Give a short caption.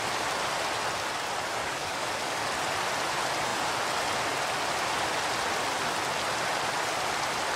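Steady rain falling, an even hiss without a break.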